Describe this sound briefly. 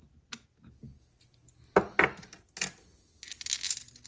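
Ratchet wrench clicking in short strokes as it slowly turns a bolt-and-socket puller, drawing the pump non-return valve body out of a Laycock de Normanville D-type overdrive housing.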